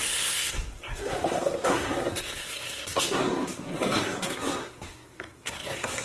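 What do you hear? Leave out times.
Hard plastic toy car-carrier case being slid open and small die-cast toy cars handled against it: a run of plastic clicks, knocks and rattles.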